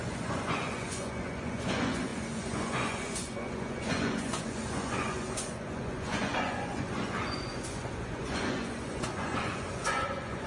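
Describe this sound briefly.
Cement roof tile extrusion machine running: a steady mechanical din with frequent irregular metallic clanks and knocks as the tile moulds are driven along the line.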